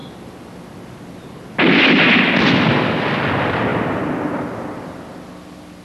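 A single loud gunshot about one and a half seconds in, with a long echoing tail that dies away over about three seconds.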